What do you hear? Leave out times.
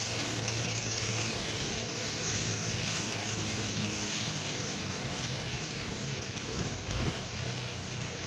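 Heard from inside a moving car in heavy rain: a steady hiss of rain and wet tyres on a flooded road over the low hum of the car.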